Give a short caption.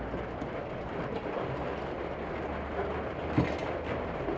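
Steady rushing background noise.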